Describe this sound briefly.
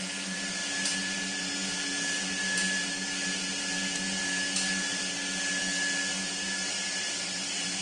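Food-processing machinery in a tofu plant running with a steady low hum.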